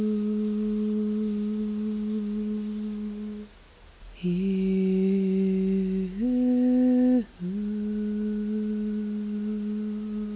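A voice humming long, steady held notes as light-language toning: one long note, a short break about three seconds in, then a slightly lower note, a brief higher one, and the first note held again until just before the end.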